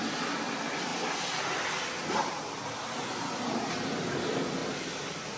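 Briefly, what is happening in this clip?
High-pressure washer lance spraying water into a car's engine bay: a steady, loud hiss of spray that starts suddenly.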